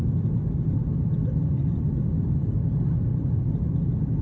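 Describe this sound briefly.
Steady, loud cabin rumble of a Boeing 737-800 climbing after takeoff: the drone of its CFM56-7B turbofan engines and the rush of air past the fuselage, heard inside the cabin from a seat over the wing.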